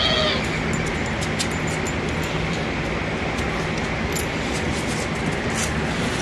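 A dog gives one short, high whine that rises and falls during rough play-wrestling with another dog. After it there is only steady background noise with a few faint clicks.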